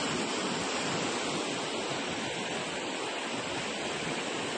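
Floodwater rushing through a swollen stream: a loud, steady rush of water.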